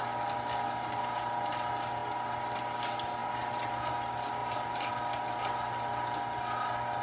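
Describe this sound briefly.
1 HP Carnivore electric meat grinder running steadily with a constant hum while it grinds raw meat.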